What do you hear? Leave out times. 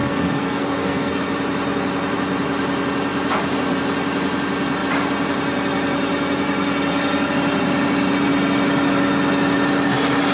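Stanley Logger firewood processor's engine running steadily, with a couple of sharp knocks as a log is handled into the machine.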